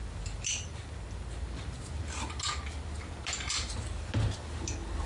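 A few faint clinks and light knocks of the metal parts of a disassembled electric hammer being handled on a workbench, with the loudest knock about four and a half seconds in.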